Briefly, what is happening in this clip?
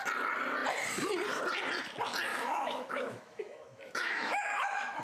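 Yorkshire terrier puppy growling and barking almost without pause while being tickled and held on its back.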